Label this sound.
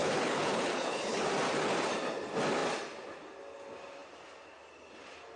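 passenger train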